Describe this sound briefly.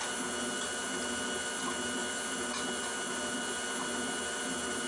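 KitchenAid tilt-head stand mixer running steadily at medium speed, its beater mixing chocolate cake batter in a stainless steel bowl.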